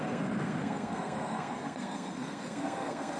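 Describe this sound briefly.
Jet aircraft flying past in formation: a steady jet noise with engine whine tones gliding slowly down in pitch.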